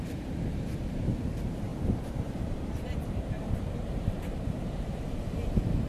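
Steady rumble of ocean surf, with wind buffeting the microphone.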